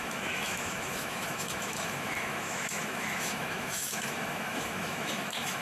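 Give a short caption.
Fingers squishing and mixing rice with mutton gravy on a plate.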